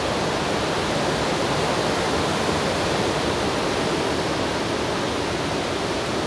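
Steady rushing noise of wind, even and unbroken throughout.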